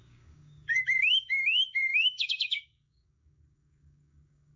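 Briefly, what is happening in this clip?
Orange-headed thrush singing: three loud spells of rapid, warbling notes that jump up and down in pitch.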